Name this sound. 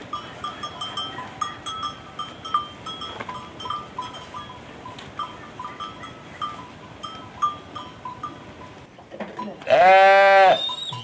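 goat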